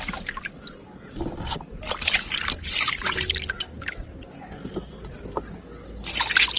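Water splashing and dripping in a stainless steel basin as a hand scoops washed pumpkin and carrot pieces out, in irregular bursts.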